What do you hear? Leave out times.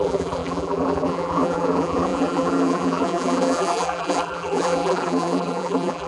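Yamaha YZ250 two-stroke single-cylinder engine revving up and down as the dirt bike is ridden on a trail, the throttle rolled on and off again and again, pitch rising and dropping several times.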